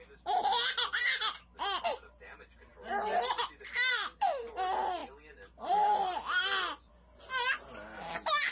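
A baby laughing in repeated bursts, several short peals in a row with brief pauses between them.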